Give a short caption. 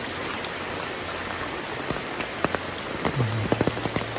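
Heavy tropical rain falling on foliage, thatched roofs and stone paths: a steady hiss full of fine drop patter.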